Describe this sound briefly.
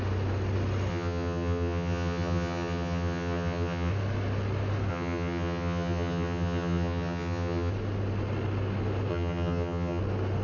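1968 Chevrolet pickup driving with its added propeller running, a loud steady drone heard from inside the cab.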